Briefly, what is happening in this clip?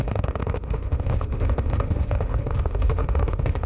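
Honda Pioneer 500 side-by-side's single-cylinder engine running steadily while driving over a bumpy dirt trail, heard from on board. A heavy, continuous low rumble of wind on the microphone and tyres on dirt lies over the engine.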